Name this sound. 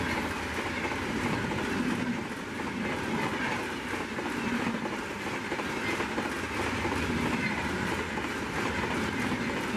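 passenger train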